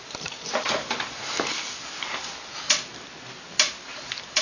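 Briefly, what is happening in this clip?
English bulldog puppy chewing and gnawing on a sneaker: irregular clicks and short rustling scrapes of teeth on the shoe.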